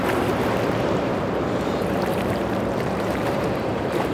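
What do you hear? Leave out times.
Motorboat engines running with a low steady hum amid rough surf and wind in an ocean inlet.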